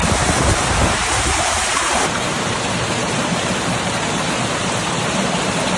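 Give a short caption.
Swollen mountain stream rushing in white water over rocks and small falls.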